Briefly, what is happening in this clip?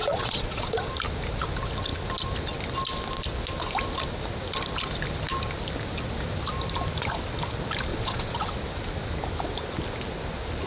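Papillon puppies pawing at and lapping water in a glass vase: small irregular splashes and drips, coming in busy spells with quieter stretches between.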